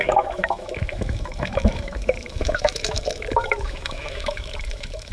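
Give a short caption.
Underwater sound picked up by a camera.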